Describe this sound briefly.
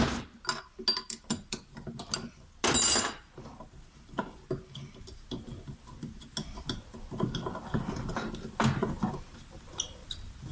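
Scattered metal clinks, taps and knocks of hand tools and parts as a diesel turbocharger's fittings are unbolted and lifted off by hand.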